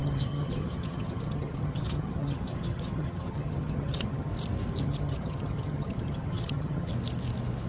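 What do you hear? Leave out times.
A squirrel gnawing and crunching on a raw carrot.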